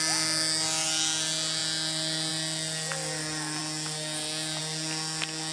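A motor running at a steady pitch, then winding down with a falling tone and stopping near the end.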